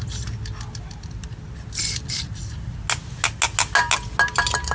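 Short hisses of a WD-40 aerosol can spraying through its straw into an N80 EVAP purge valve to clean dirt out of it. In the last two seconds come a run of sharp clicks and light taps, a few with a faint metallic ring.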